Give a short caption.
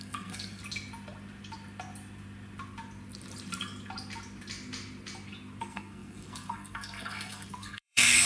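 Water from a brass face fountain trickling and dripping into its metal basin, with irregular small drops plinking over a low steady hum.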